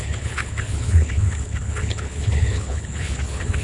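Foam applicator pad rubbing liquid wax across a car's painted hood: faint, scattered scuffs and small clicks over a low rumble.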